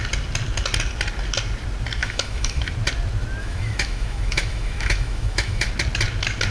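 Paintball markers firing: sharp pops in quick, irregular volleys, several a second, over a steady low rumble.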